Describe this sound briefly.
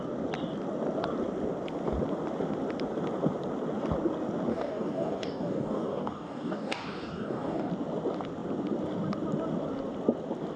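Steady rushing of a river in flood, fast muddy water running close to the microphone.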